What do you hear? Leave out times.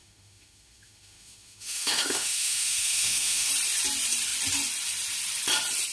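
Crab pieces and spices frying in hot oil in a steel pan, sizzling steadily, while a steel spatula stirs and scrapes with scattered clicks and taps.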